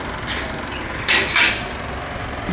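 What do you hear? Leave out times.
Insects chirring steadily in a continuous high-pitched band.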